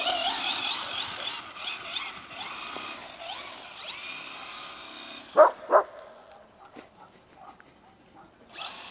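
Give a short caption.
Electric motor and drivetrain of a Traxxas Slash 4x4 RC truck whining, rising and falling with the throttle as it drives and slides on ice.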